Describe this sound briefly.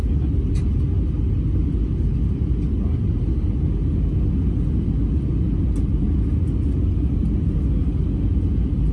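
Jet airliner cabin noise heard from a window seat over the wing during descent.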